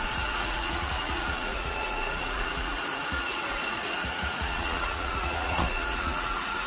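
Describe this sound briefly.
Tosima H1 cordless wet-dry vacuum mop running steadily as it wet-cleans a tile floor: a constant motor whine with several high steady tones over the hiss of suction.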